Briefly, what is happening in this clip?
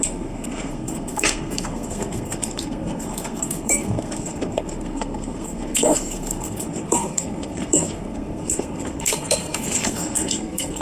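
Metal fork clinking and scraping against a ceramic noodle bowl in irregular sharp clicks, with some chewing, over a steady low hum.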